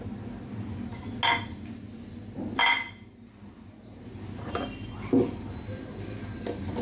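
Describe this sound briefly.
Kitchen knife cutting small red onions on a plastic cutting board: irregular taps and scrapes of the blade against the board, with quicker runs of chopping strokes in places.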